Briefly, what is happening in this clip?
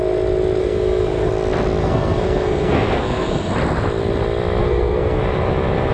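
Small motorbike engine running while riding, with heavy wind rumble on the microphone.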